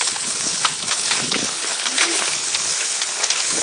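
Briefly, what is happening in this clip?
Roller-ski pole tips clicking irregularly on wet asphalt as several skiers pole past, over a steady hiss from the wet road.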